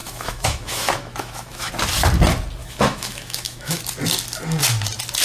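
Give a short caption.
Foil trading-card pack and plastic wrapping being crinkled and torn open by hand while a box of Panini Origins football cards is unpacked: irregular crackling with sharp tearing sounds throughout.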